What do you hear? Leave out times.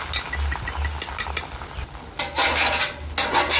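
Beaten eggs sizzling as they are poured onto a hot flat-top griddle.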